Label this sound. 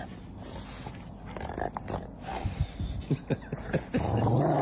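dog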